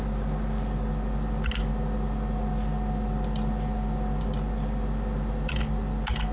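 Sharp clicks of computer mouse buttons and keys, coming in quick pairs: one pair about one and a half seconds in, two faint pairs in the middle, and a louder cluster near the end. A steady low electrical hum runs underneath.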